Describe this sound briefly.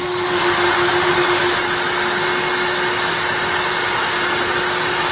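1988 Panasonic MC-E62 cylinder vacuum cleaner running, a steady motor whine under the rush of air.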